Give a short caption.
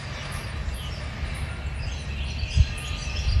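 Outdoor ambience of faint bird chirps over a steady low rumble.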